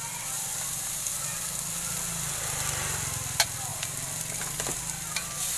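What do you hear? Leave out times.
Metal spatula scraping and clattering against a steel wok as bean sprouts and egg sizzle in hot oil.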